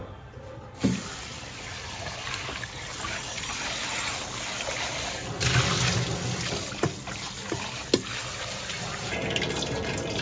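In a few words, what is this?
frying oil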